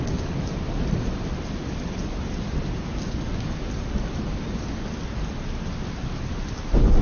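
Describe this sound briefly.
Steady rain with low rumbling thunder.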